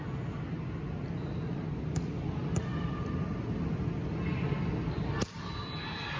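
Steady din of a busy indoor volleyball gym, a dense low rumble of many people and play across several courts, broken by a few sharp smacks of balls being hit, the loudest about five seconds in.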